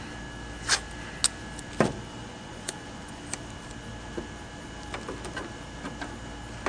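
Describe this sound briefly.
Scattered clicks and crinkles of blue painter's tape, a paper template and a clear plastic RC drag wing being handled and taped together.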